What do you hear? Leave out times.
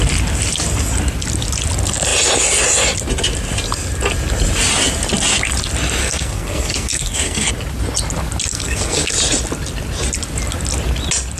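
Eating by hand from metal plates: fingers mixing and scraping rice and curry on brass and steel.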